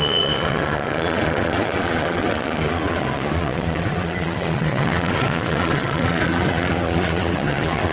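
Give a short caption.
Steady engine and road noise from a moving two-wheeler in city traffic, with other scooters and cars passing close by.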